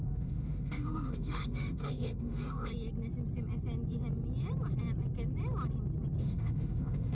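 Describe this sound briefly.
A car on the move: a steady low road rumble, with voices talking over it.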